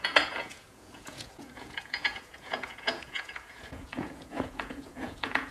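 Small metal fasteners (bolts, spacers and countersunk washers) clicking and tapping against a motorcycle rear luggage rack as they are handled and started by hand. A string of light, irregular metallic clicks.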